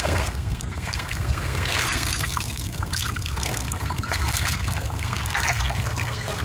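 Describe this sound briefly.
Shallow muddy water splashing and sloshing in irregular bursts as a person wades and works a woven bamboo scoop basket through it, over a steady low rumble.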